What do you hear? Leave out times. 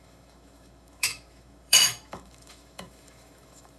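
A wooden spoon stirring and scraping a stiff, sticky bread dough in a glass bowl, with small scattered taps. Two sharp knocks.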